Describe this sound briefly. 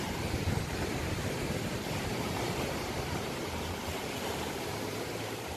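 Wind buffeting the phone's microphone in uneven low rumbles, over a steady hiss of surf breaking on a sandy beach.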